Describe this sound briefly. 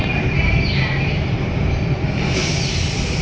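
Tobu 8000-series electric train standing at the platform with a steady low rumble.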